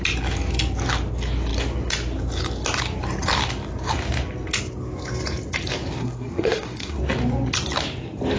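A person chewing and biting cooked chicken, with irregular small crunches and clicks as the meat is worked off soft bones.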